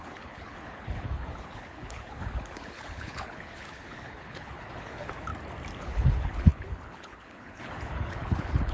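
Wind buffeting the microphone in low gusts, about one and a half seconds in, around six and a half seconds in and again near the end, over a faint steady hiss. A brief thump about six and a half seconds in is the loudest moment.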